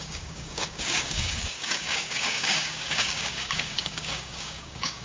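Leaves and brush rustling as a person pushes on foot through dense undergrowth, with a few sharp snaps near the end.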